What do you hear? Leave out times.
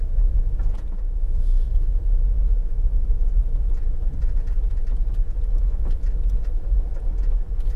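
Vehicle driving along a rough unpaved gravel road: a loud, steady low rumble of tyre and engine noise with a faint steady hum above it.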